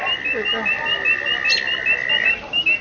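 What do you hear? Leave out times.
Frogs calling.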